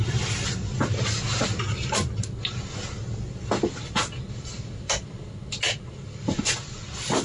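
Irregular sharp clicks and light taps from handling a small aluminium flashlight, about a dozen spread unevenly, the loudest about five and a half seconds in, over a faint low hum.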